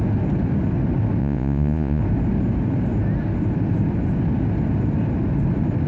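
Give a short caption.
Steady, even cabin noise of a Boeing 737-900ER airliner descending on approach: the CFM56 turbofan engines and airflow heard from a window seat beside the wing, heaviest in the low end.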